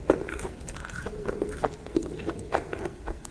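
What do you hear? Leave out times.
A person biting and chewing steamed snake: a steady run of short, sharp crunches and mouth clicks.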